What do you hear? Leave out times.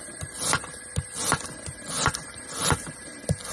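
Chef's knife slicing a shallot on a plastic cutting board.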